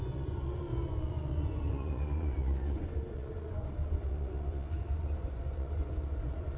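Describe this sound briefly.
VDL DB250LF double-decker bus heard from the upper deck: a steady low engine rumble.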